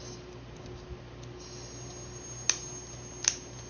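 A few light, sharp clicks from handling a small cosmetic pot of loose pigment while its inner seal is worked off, two louder ones near the end, over a faint steady room hum.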